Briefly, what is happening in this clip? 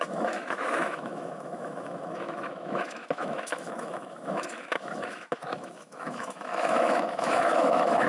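Skateboard wheels rolling over coarse asphalt, a continuous gritty rumble.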